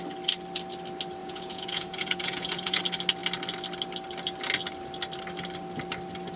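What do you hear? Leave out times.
Quick, irregular clicks and ticks of small hardware being handled as a knob-screw is turned to tighten a tool caddy onto a metal dog-grooming arm, in fast-forwarded footage, over a steady low hum.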